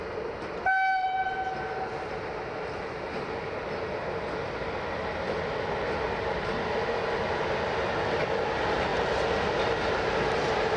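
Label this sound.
electric locomotive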